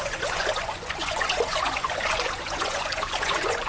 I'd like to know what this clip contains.
Brook (small stream) running noisily through a cleft. Recorded on Zoom H2 in the south of sweden.